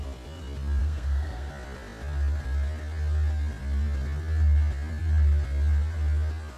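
A deep, low hum that swells and fades unevenly, dropping away shortly before the end.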